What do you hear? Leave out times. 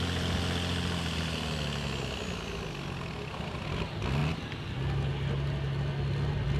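International 1066 pulling tractor's turbocharged diesel running hard under load with a high whine, black smoke pouring out, as it drags the sled.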